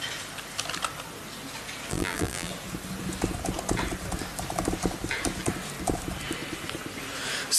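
Typing on a computer keyboard: a run of irregular key clicks starting about two seconds in, over a faint steady hum.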